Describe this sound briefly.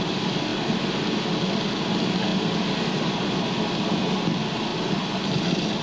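Steady car-interior road noise from a videotape of a drive, played over speakers, with a few faint ticks.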